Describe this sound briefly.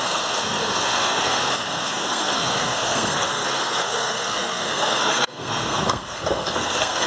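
Heavy rainstorm downpour: a dense, steady rush of pouring rain.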